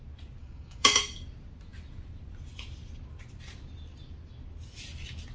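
Zongzi leaves being handled and folded around packed sticky rice: one sharp crackle about half a second in, then faint ticks and a soft rustle near the end.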